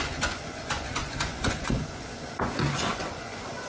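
Chef's knife chopping fresh parsley on a bamboo cutting board: quick sharp knocks about three a second, two louder strokes near the end, stopping about three seconds in.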